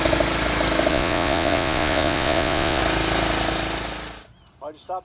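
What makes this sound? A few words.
mower engine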